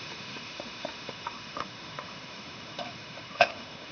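Chopped-chili sauce sizzling and popping in a hot frying pan as it comes quickly to a boil, with a spatula stirring it. One sharper click stands out a little past three and a half seconds in.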